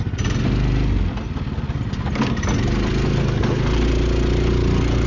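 196cc single-cylinder OHV engine of a mini buggy running under load over rough dirt, with a few knocks and rattles from the chassis. About two-thirds in, the engine settles into a steady, higher-revving note as it climbs.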